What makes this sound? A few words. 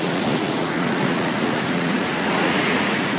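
ocean waves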